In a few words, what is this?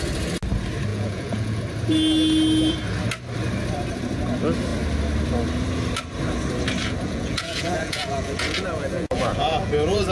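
road noise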